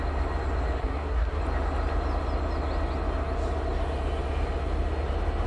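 Class 66 diesel locomotive, an EMD two-stroke V12, running with a steady low rumble as it moves its train of HYA hopper wagons slowly.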